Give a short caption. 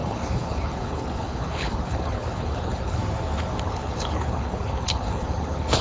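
Outdoor ambience: a steady, high-pitched, pulsing insect trill over a low rumble, with a few short soft clicks from mouth sounds as ripe soursop is eaten.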